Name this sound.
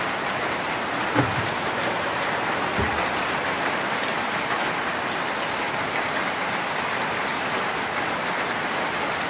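rain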